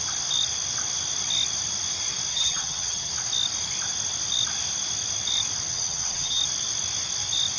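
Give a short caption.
Crickets chirping.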